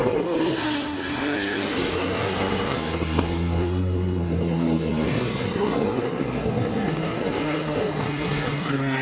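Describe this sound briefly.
600cc supersport racing motorcycles at race pace, engines revving up through the gears and dropping back on braking for the corners, several bikes heard at once.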